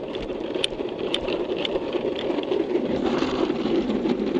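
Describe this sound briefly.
Rushing wind on a helmet-mounted camera and urethane wheels rolling on asphalt as a classic luge board gains speed down a hill.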